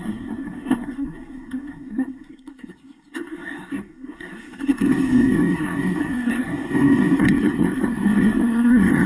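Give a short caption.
Off-road vehicle's engine and drivetrain heard from beneath the chassis.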